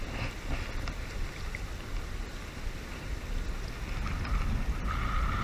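Wind buffeting the camera microphone with a steady low rumble, over the rush of river water pouring across a low dam.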